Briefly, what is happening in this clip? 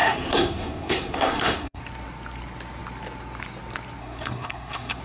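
Sharp taps and crinkling rustles, several in quick succession, as a kitten bats at a hanging plastic pet-food bag and a broom sweeps a tiled floor.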